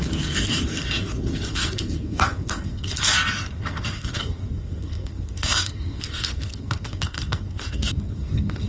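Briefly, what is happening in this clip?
A toasted sandwich with a fried-chicken filling being pulled apart by hand: the crisp crust gives faint crackling and tearing.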